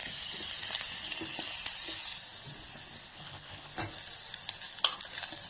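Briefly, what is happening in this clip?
Oil sizzling as sliced onions fry in a stainless-steel pressure cooker, with a wooden spatula scraping and clicking against the pan.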